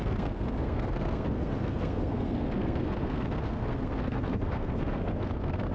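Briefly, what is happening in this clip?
Steady heavy wind buffeting on the microphone over the rumble of a Giovanola steel hyper coaster train running at speed on its track.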